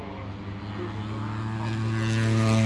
Silverstone Circuit, Towcester, UK - British Motorcycle Grand Prix 2018... moto one ...
British Motorcycle Grand Prix 2018 ... moto one ... free practice one ... maggotts ... lavalier mics clipped to sandwich box ...
24 August